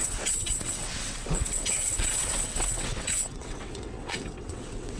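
Metal pole of a Nordisk Asgard canvas bell tent knocking and clinking as it is handled and worked inside the tent, with several sharp knocks and canvas rustling between them.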